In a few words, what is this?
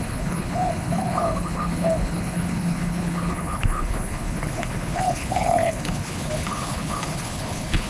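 dove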